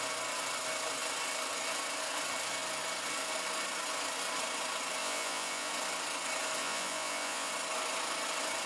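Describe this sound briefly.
Circa-1948 Gorton 8-1/2D milling machine running under power, its cutter milling an aluminum casting on a slow, steady table feed. A continuous cutting noise with several steady whining tones over it, level throughout.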